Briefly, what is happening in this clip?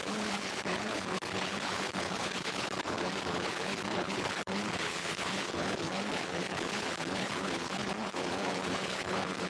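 Kawasaki KX250F dirt bike's single-cylinder four-stroke engine running hard at speed, heard close up from a camera mounted on the bike.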